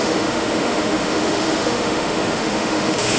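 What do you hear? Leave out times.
Stick-welding arc crackling and hissing as a nickel rod is run on a cast iron exhaust manifold.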